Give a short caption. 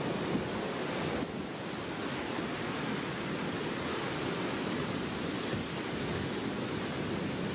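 Steady rushing of ocean surf with wind buffeting the microphone.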